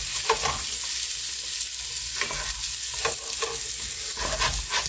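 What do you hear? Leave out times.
Diced onions and jalapeños frying in bacon grease in a nonstick pan, with a spoon stirring and scraping against the pan in short clicks.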